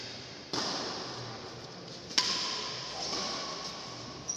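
Badminton rackets hitting a shuttlecock during a rally: several sharp cracks about one to two seconds apart, the loudest near the end, each ringing on in the hall's echo.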